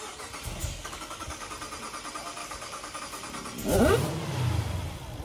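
Jeep Grand Cherokee Trackhawk's supercharged 6.2-litre Hemi V8, fitted with a smaller supercharger pulley and an E85 tune, cranking on the starter with an even pulsing for about four seconds, then catching and flaring up with a rising supercharger whine and a deep rumble.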